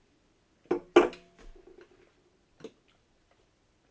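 A stemmed drinking glass set down on a wooden tabletop: two sharp knocks about a second in, the second the loudest, followed by a brief low ringing, and a softer knock near three seconds.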